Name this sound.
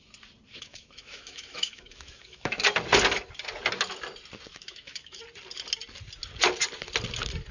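equipment handling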